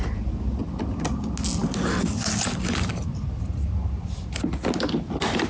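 Scattered light clicks and taps of small plastic parts being handled and fitted on a robot vacuum, with a few sharper clicks in the middle and near the end.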